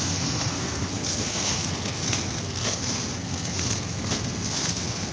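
Plastic sack and food packaging rustling and crinkling as a hand digs through a trash bag, over a steady low hum.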